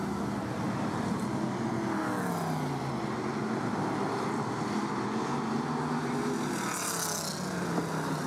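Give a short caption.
Several BriSCA F1 stock cars racing, their engines loud and overlapping. The engine pitch falls again and again as cars go past.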